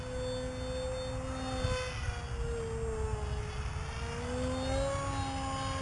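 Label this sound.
RC airplane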